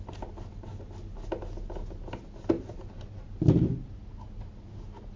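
Screwdriver turning a screw out of the plastic housing of an HTRC P30 battery charger, with small irregular scraping clicks. A louder dull knock comes a little before three and a half seconds in, as the screwdriver is laid down on the silicone work mat.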